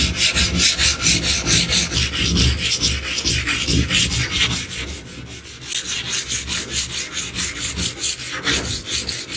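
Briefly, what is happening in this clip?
Sandpaper rubbed by hand along a spring-steel sword blade.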